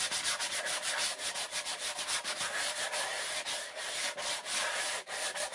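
Hand sanding: a sanding sponge rubbed back and forth in quick, even strokes over a round craft plaque, smoothing its rough top surface.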